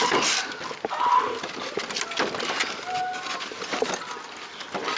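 Scrapes, clicks and knocks of a body-worn camera and police gear rubbing against wooden fence boards, with a few short high whines at about one second and three seconds in.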